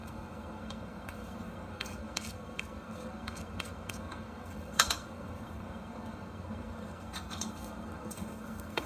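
Wooden chopsticks and a metal spoon tapping and scraping in a stainless steel bowl as mashed potato is stirred, with scattered light clicks and a sharper clink about four and a half seconds in and another near the end, over a low steady hum.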